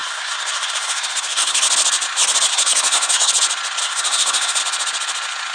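Seismograph stylus scratching rapidly across paper: a dry, hissing scrape made of many fine quick strokes, louder in the middle and easing off towards the end.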